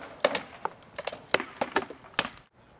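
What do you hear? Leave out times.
Rattan swords striking shields and armour in sword-and-shield sparring.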